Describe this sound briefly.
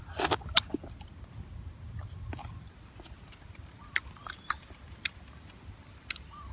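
A boy eating sour soup close to the microphone: soft chewing with scattered small clicks.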